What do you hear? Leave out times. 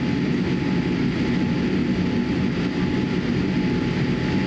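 Boeing 787-8 engines and cabin air heard from inside the cabin during pushback and taxi: a steady low hum with a thin whine.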